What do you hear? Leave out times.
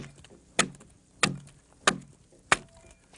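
Broad axe hewing the side of a log.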